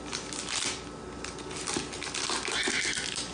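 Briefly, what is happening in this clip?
Clear plastic shrink-wrap being pulled and peeled off a hardcover book by hand, crinkling and crackling irregularly.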